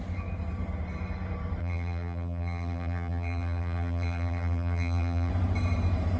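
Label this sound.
train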